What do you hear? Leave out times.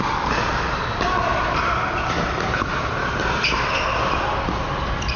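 Pickleball rally: paddles striking the hard plastic ball in a string of sharp pops at irregular intervals, over a steady background of voices and play in a large indoor hall.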